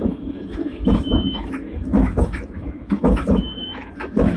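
Hong Kong double-decker tram running along its track, heard from inside the lower deck: a low rumble and rattling of the car body, with a sharp knock about once a second. Two short high-pitched tones sound, one about a second in and one near the end.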